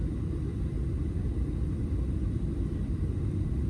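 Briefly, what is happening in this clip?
Steady low rumble of engine and airflow noise heard inside a Boeing 737 cabin during descent, with a faint steady high whine over it.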